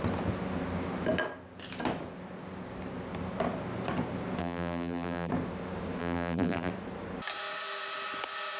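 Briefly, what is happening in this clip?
Workshop sounds: clatter and knocks of wooden boards being handled on a bench.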